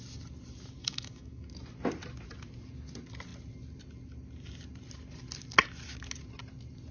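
Trading cards and plastic card sleeves being handled on a table: sliding and crinkling, with a few light clicks, the sharpest about five and a half seconds in, over a steady low hum.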